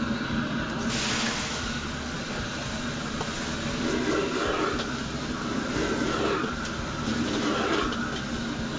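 Commercial gas wok burner running at full flame with a steady roar, under a wok of water spinach stir-frying. A hiss of sizzling thickens about a second in, and there are a few light clinks of the metal ladle on the wok.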